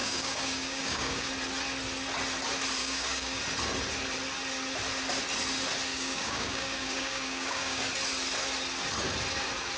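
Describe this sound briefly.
Automatic crimped wire mesh weaving machine running.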